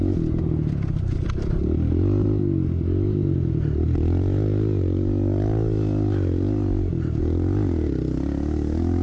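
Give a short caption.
Kawasaki KLX 140L dirt bike's single-cylinder four-stroke engine running hard, its revs rising and falling over and over as it is ridden off-road.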